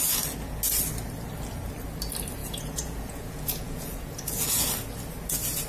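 Several short, light clinks and scrapes of kitchen utensils, about five or six in all, over a steady low hum.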